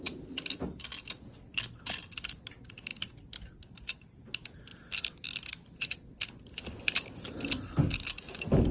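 Irregular light clicks and rattles of small die-cast toy cars and their plastic packaging being handled and fiddled with.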